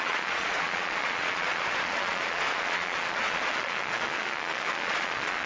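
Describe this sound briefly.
A large concert-hall audience applauding, a dense, steady wash of clapping that holds at the same level throughout.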